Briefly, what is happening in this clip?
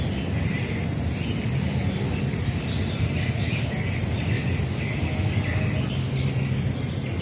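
Bulbul nestlings begging in the nest with rapid, high chattering calls as they are fed, over a steady high-pitched insect drone.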